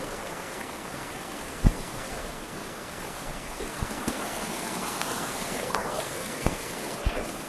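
Rocky stream rushing over boulders in a steady wash of water noise, with a few low thumps: one about one and a half seconds in and two near the end.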